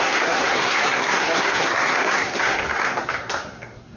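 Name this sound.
audience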